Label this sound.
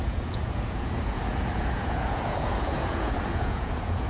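traffic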